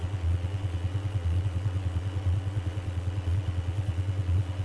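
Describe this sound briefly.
Steady low electrical hum with a fine rapid buzz and faint steady higher tones: the background noise of an air traffic control radio recording with no one transmitting.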